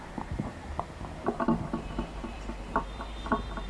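Microphone stand being adjusted by hand: irregular knocks and scrapes picked up by the live microphone, over a low steady hum.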